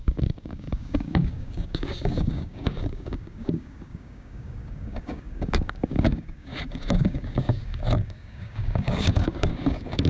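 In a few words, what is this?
knocking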